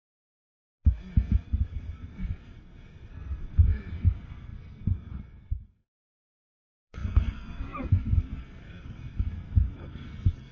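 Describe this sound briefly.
Helmet-camera sound in three short clips cut apart by silence: low rumbling buffeting and knocks on the microphone, with a man's muffled voice over it.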